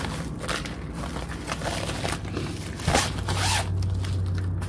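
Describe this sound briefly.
Clear plastic wrapping on a rolled diamond painting kit crinkling and rustling as it is handled and opened, in irregular short spells.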